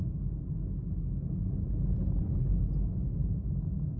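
A car being driven, heard from inside the cabin: a steady low rumble of road and engine noise.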